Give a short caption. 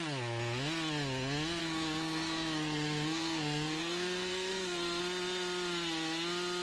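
Two-stroke chainsaw running at full throttle while cutting firewood. Its engine pitch dips again and again as it loads down in the cut and picks back up.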